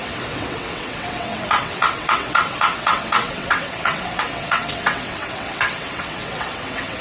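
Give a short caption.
Steel ladle tapping on a perforated boondi skimmer held over a kadai, knocking gram-flour batter through the holes into hot oil.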